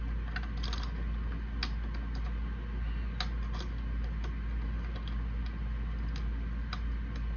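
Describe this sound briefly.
Lock pick ticking against the pins inside a pin-tumbler challenge lock's keyway as the pin stacks are probed one by one and counted. About a dozen faint, irregular clicks, over a low steady hum.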